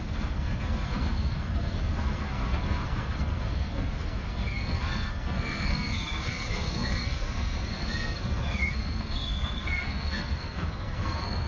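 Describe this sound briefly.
Covered hopper cars of a freight train rolling past: a steady low rumble of steel wheels on rail.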